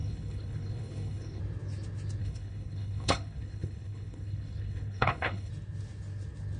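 A bowl clinking against a cooking pan while its contents are tipped out over a chicken: one sharp clink about three seconds in, then two quick ones about two seconds later. A steady low hum runs underneath.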